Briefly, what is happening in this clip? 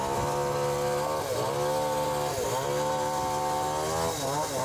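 Yamaha outboard motor running on a small boat.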